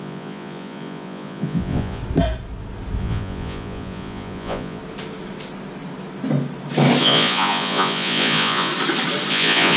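A kitchen tap turned on about seven seconds in, water running into a stainless steel sink as a mug is rinsed, with light clinks. Before that, a single heavy clunk about two seconds in and a few small knocks.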